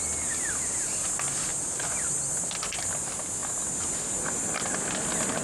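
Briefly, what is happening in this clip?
Steady high-pitched buzzing of insects in the surroundings.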